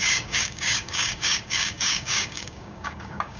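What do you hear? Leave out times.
A plastic toy knife sawing back and forth through plastic toy fruit and vegetables on a plastic cutting board.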